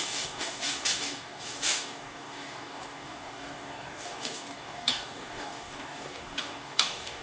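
Gloved hands handling locking clamps on a steel angle-iron rail. A run of brief scuffing rustles comes first, then it is quieter, and later there are two sharp metal clicks.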